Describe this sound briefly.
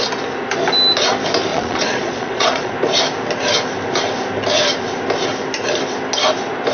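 A steel spoon stirring and scraping yellow mustard seeds as they dry-roast in a nonstick pan: the seeds rustle and the spoon clinks and scrapes against the pan at irregular moments.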